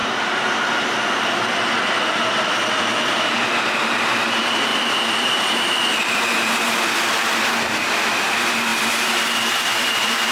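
An R160 subway train pulling into the station and slowing along the platform. A loud, steady rush of wheel and rail noise grows over the first couple of seconds. High electric whining tones from the propulsion shift in pitch in steps as it brakes.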